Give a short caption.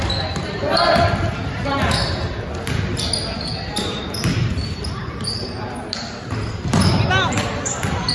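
Basketball bouncing on a hardwood gym floor during play, echoing in the hall, with indistinct voices of players and spectators calling out.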